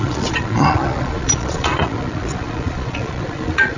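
A few faint, scattered metal clicks and taps as the small parts and fittings of a clutch master cylinder are handled.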